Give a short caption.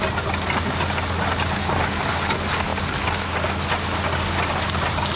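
Tractor engine running steadily under load while pulling a chisel plow, with the rushing, crumbling noise of soil and clods churned up by the plow's curved shanks.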